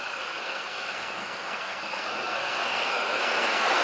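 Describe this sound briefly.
Chevy diesel pickup truck at full throttle in a drag run.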